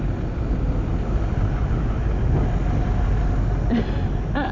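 Vehicle driving, a steady engine and road rumble, with two brief higher-pitched sounds about three and a half seconds in.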